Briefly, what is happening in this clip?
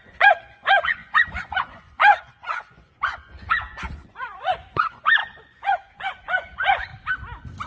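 Small dogs barking rapidly while playing with a large exercise ball.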